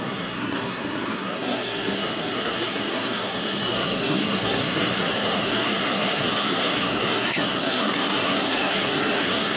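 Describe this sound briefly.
Camping stove being lit for a brew.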